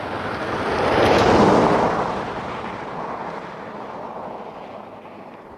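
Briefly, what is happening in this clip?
A car passing by.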